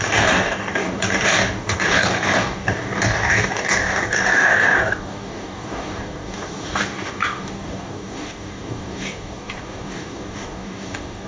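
Brass chakli press having its lid screwed onto the dough-filled barrel: a run of metallic clicking and scraping from the brass threads for about five seconds, then only a few faint clicks.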